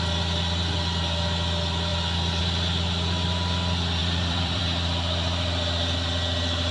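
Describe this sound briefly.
Hitachi crawler excavator's diesel engine running steadily as the machine moves on a lowbed trailer.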